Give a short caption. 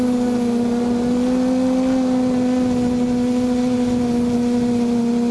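QAV540G quadcopter's motors and propellers humming steadily, picked up by its onboard camera: one even tone with a few overtones, its pitch wavering slightly with throttle.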